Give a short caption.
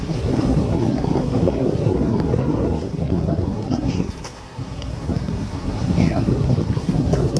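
Wind buffeting the microphone over the wash of shallow surf.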